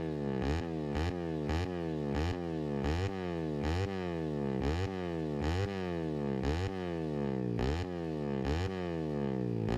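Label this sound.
motorcycle engine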